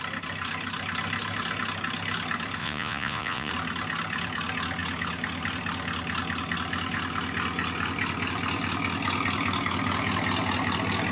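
1986 Chevy C10's 305 (5.0 L) small-block V8 idling steadily just after being started, its exhaust running through aftermarket Thrush mufflers.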